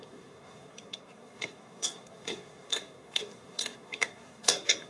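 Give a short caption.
Metal clicks and clinks of a lathe's scroll chuck being turned with its chuck key to close the jaws on a wooden blank: a string of irregular sharp ticks, some close together, over a faint steady hum.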